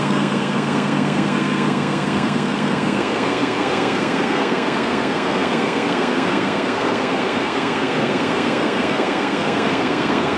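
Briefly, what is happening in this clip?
Steady rushing noise of a fire-hose stream spraying onto a burning semi-truck, with the fire burning underneath.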